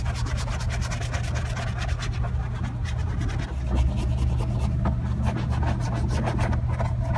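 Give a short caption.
Detail brush scrubbing foamed cleaner in a car's wheel well, its bristles rasping in quick strokes over the felt liner, plastic and suspension arm. A steady low hum runs underneath.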